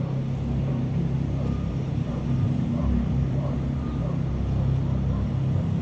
Binckhorst, Laak, The Netherlands - Pipe
Recording through a big pipe.
Plutostraat, Laak, The Netherlands, 21 May 2012